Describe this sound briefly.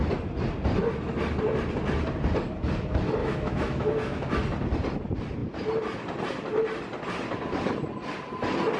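R188 subway train on the 7 line rolling along an elevated platform and slowing as it pulls into the station. Its wheels clack over the rail joints.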